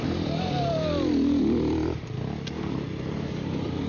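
2023 Beta X-Trainer 300 two-stroke dirt bike engine under load, its revs rising and falling, with one sharp knock about two and a half seconds in.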